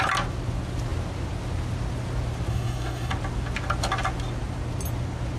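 A short clink of small hard objects right at the start, then a few faint light taps and clicks over a low steady hum.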